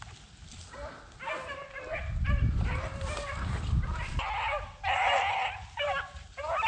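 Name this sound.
beagle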